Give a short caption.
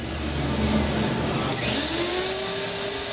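A small electric motor runs with a steady whine and a rush of air.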